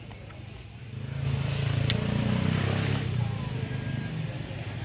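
A motor vehicle's engine passing close by: it swells up about a second in, is loudest in the middle, then eases away. There is a single sharp click near the loudest point.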